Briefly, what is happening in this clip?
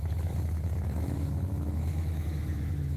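Loud, low-pitched engines of Pro Street muscle cars running as the cars pull away one after another, with several revs that rise in pitch.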